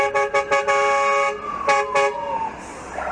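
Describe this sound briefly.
Fire engine horns blaring in rapid repeated blasts, several notes sounding together.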